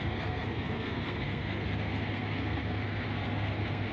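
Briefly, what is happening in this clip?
Two Pakistan Railways HBU-20 diesel-electric locomotives passing slowly at close range, their engines running with a steady low hum while the wheels roll over the rails.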